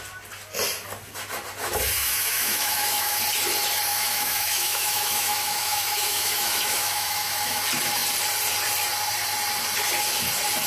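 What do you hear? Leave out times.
Water running steadily from a bathroom sink tap into the basin, with a faint steady whistle.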